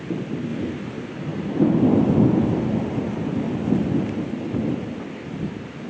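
Thunder rumbling, building about half a second in and loudest around one and a half to two and a half seconds in, then rolling on. Rain falls steadily underneath.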